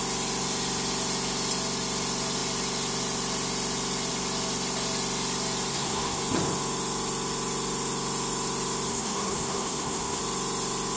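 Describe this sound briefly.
TESTEX TU380 salt spray tester running: a steady hiss of its atomizer spraying salt fog into the chamber, over a steady machine hum.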